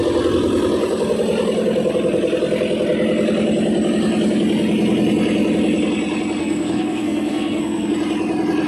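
Diesel engine idling steadily with a low, even hum.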